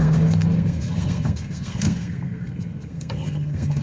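A screwdriver turning the screw of a hose clamp on a rubber fuel hose: faint scraping with small ticks and one sharper click about two seconds in. A steady low hum runs underneath.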